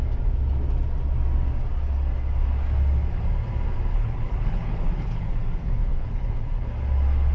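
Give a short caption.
Tractor engine running as it drives, heard from inside the cab as a low, uneven drone.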